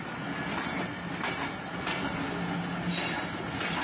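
A Pakistan Railways train running past close by: a steady rumble with a low hum, and sharp clicks at irregular intervals of about a second.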